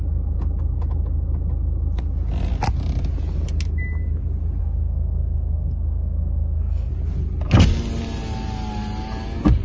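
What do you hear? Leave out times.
The 1.7-litre engine of a 2016 Kia Sportage idling steadily.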